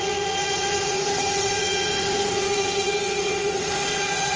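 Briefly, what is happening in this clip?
CNC router spindle whining at a steady high pitch as its bit cuts outlines into MDF board.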